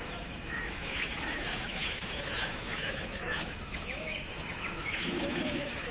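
Outdoor ambience: a steady high-pitched insect drone with faint bird chirps, over the soft repeated rasp of steel wool scrubbing a brass gas-stove burner.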